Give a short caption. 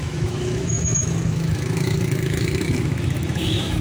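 A motor vehicle's engine running as it passes by.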